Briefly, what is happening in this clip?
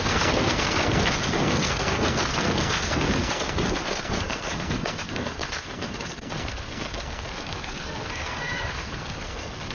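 Several horses galloping through shallow seawater, their hooves splashing and pounding in rapid, irregular beats.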